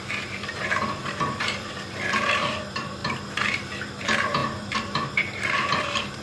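Silicone spatula stirring milk and sugar in a nonstick pot, in repeated scraping swishes against the pot's bottom and sides, with a few light knocks.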